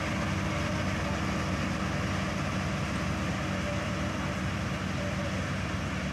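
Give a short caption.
A New Hind 999 combine harvester's diesel engine and threshing machinery running steadily, fading slowly as the machine moves away. In the last moment a rapid, warbling, siren-like tone starts.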